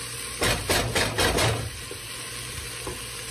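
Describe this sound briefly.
Diced chicken and vegetables sizzling as they sauté in a stainless steel stockpot, stirred with a spoon.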